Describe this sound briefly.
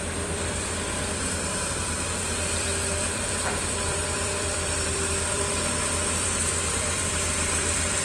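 Hitachi ZX200 excavator's diesel engine running steadily, a constant low drone with no changes in pitch or load.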